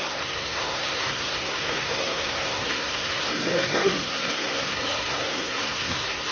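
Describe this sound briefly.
Battered chicken deep-frying in hot oil in a Farberware electric deep fryer.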